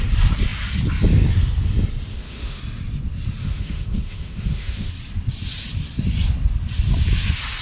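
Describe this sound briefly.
Garden hose spray nozzle hissing as water sprays onto a large dog's coat and the grass, wetting her down for a bath.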